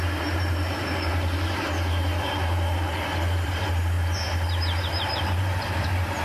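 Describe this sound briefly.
Several Chessie System diesel locomotives working hard up a grade at high throttle, pulling a westbound freight: a steady deep engine rumble with a slight pulse as the locomotives come on.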